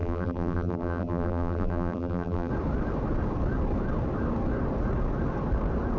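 Police car siren in fast yelp mode, rising and falling about three times a second, heard from inside the patrol car over heavy road and wind noise as it runs at over 100 mph.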